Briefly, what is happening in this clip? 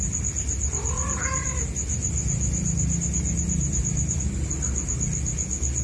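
A steady, high-pitched, rapidly pulsing trill of night insects, typical of crickets.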